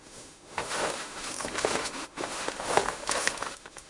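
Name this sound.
clothing rustle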